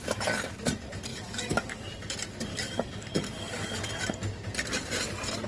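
Iron crowbar striking and prying at broken brick and concrete masonry: irregular sharp metal-on-masonry knocks and clinks as loose bricks and rubble clatter, over a steady low hum.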